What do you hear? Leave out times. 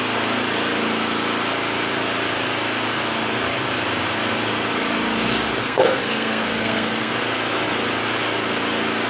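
Steady room hum and hiss, with several low steady tones underneath.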